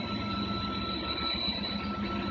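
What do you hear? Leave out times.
BNSF diesel-electric freight locomotives running under load as they haul an empty grain train up the grade, a steady low drone with a slow pulse. High, thin wheel-squeal tones from the cars on the curve come and go over it.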